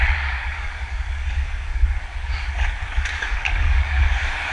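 Hockey skates gliding on rink ice with a steady hiss, under a low wind rumble on the body-worn camera's microphone. A few faint sharp clicks come through about halfway in.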